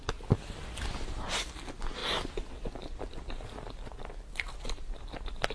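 Close-miked chewing of a mouthful of soft strawberry cream roll cake: wet, sticky mouth sounds broken by many small clicks.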